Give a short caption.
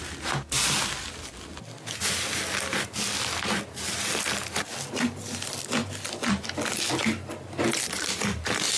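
Slime being squeezed, kneaded and poked by hand: dense crackling and popping as trapped air bubbles are squashed out.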